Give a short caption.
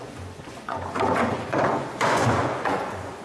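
Foosball table in play: irregular sharp knocks and clacks as the ball is struck by the rod-mounted men and rods bang in the table.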